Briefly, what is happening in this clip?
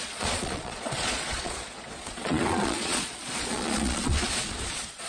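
Plastic wrapping rustling and crinkling against a cardboard box as a plastic water camper is pulled up out of it.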